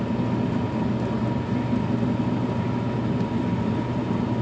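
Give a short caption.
Thin pancakes frying in oil in two pans, heard within a steady low hum and hiss, with a faint steady high tone.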